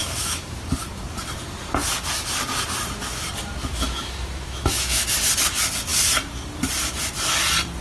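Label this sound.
rag wiping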